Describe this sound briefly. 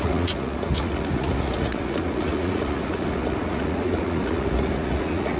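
Parked fire brush truck idling, a steady low rumble.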